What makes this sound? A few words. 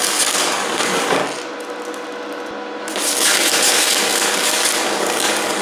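welding arc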